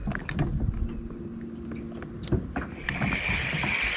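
Small fishing boat with its electric trolling motor running: a steady hum for about two seconds, among light knocks and low rumble, then a steady hiss over the last couple of seconds.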